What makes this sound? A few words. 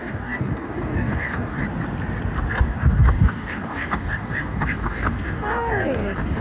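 duck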